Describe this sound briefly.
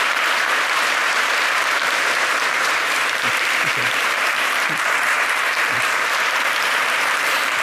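Large audience applauding steadily, a dense even clapping that holds at one level throughout.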